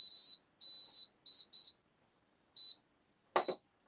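Deluxe electric griddle and grill's control panel beeping as its buttons are pressed to set the temperature to 375 degrees. It gives a string of high single-pitch beeps of uneven length, some long and some short, with a gap in the middle and a brief knock near the end.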